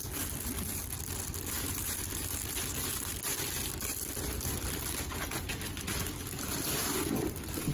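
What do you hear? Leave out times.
Clear plastic wrapping crinkling and rustling as hands tug it open and pull it off a padded laptop bag, with irregular crackles throughout.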